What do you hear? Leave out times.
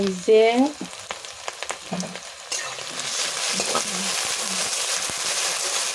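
Sliced onions and chillies frying in hot oil in a metal wok, sizzling, with a spatula stirring them around the pan.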